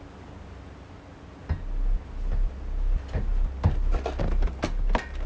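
Steady low drone of a patrol boat's engines. About one and a half seconds in, a deep rumble swells up, and a string of sharp knocks and thuds follows, about a dozen over the next five seconds.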